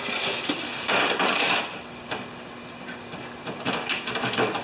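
A padlock, keys and the steel chain around a toolbox being handled: a few short metal rattles and clicks, the loudest about a second in.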